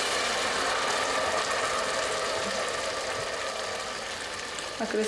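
Broth poured into a pan of hot sautéed vegetables and oil, sizzling and bubbling loudly, dying down slowly over the last few seconds.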